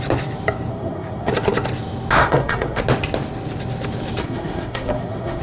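Wire whisk scraping and clicking against a stainless steel bowl as softened butter and sifted flour are mixed into beurre manié, worked until no longer powdery. The strokes come as irregular quick taps, with the loudest run about two seconds in.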